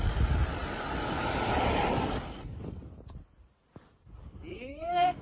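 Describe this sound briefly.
Riding noise on a wet road.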